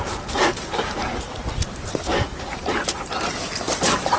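A dog tugging and worrying at a rag in tug-of-war, making short vocal sounds, with scuffling and knocks, and a louder low thump at the very end.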